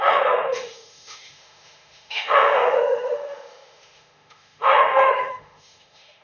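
A dog barking three times, a couple of seconds apart.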